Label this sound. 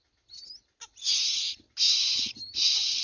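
bird chicks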